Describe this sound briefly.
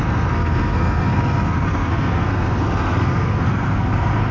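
Car driving on a highway.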